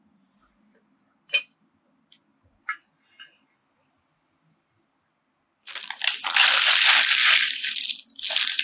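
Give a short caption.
Clear plastic food packaging being crinkled and crushed by hand, a run of loud crackly rustles and bursts after a couple of soft clicks.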